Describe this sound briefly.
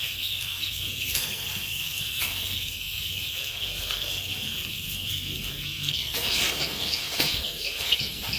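A large flock of young Australorp and Rhode Island Red chicks peeping together in a dense, continuous high-pitched chorus over a low steady hum.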